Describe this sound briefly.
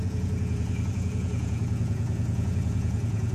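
2008 Can-Am Renegade ATV's Rotax 800 High Output V-twin engine idling steadily, fully warmed up.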